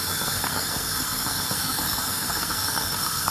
Sound effects > Objects / House appliances
Stove on with pot of boiling water. Recorded with a Zoom H1essential